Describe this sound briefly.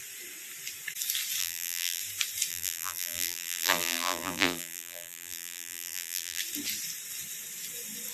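Noodles and shredded vegetables sizzling in a frying pan, with a spatula stirring and tossing them.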